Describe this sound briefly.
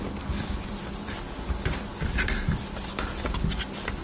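Hands pressing and smoothing soft pizza dough into a metal mousse ring on a tray. The result is faint rustling with scattered small taps and clicks.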